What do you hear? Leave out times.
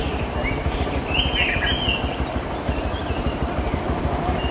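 A small car's engine approaching slowly.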